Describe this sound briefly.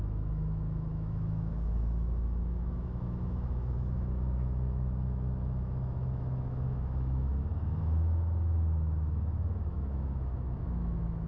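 Heavy vehicle engine running close by.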